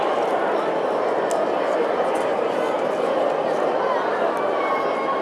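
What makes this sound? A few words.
curling stone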